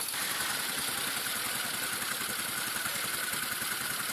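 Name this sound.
motorcycle engine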